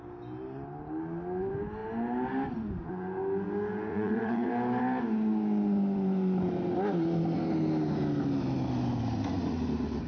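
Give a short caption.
Motorcycle riding past, its engine revving up through the gears with the pitch climbing and dropping at each shift, easing off.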